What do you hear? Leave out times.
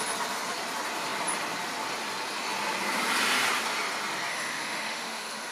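Model railway trains running on the layout.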